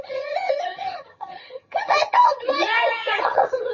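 A girl laughing hard in high-pitched, wavering squeals, in two bouts, the second longer.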